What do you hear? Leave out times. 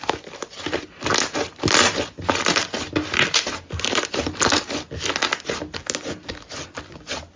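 Hands squishing and stretching thick slime, making sticky crackles and pops.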